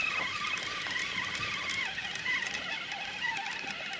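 Baitcasting reel being cranked to bring in a hooked fish: a whirr from its gears that wavers up and down in pitch.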